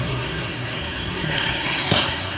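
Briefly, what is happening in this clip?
Hammer blows on wood.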